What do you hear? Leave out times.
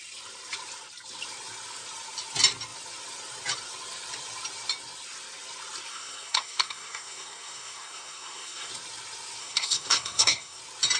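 Kitchen faucet spraying water steadily into a stainless steel sink as dishes are rinsed, with scattered clinks and knocks of dishes and a pot against the steel.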